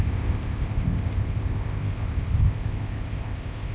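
Steady rainfall: an even hiss with a low rumble underneath.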